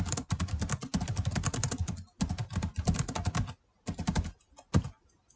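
Typing on a computer keyboard: a fast, continuous run of keystrokes for about four seconds, then a short pause and a few more keystrokes near the end.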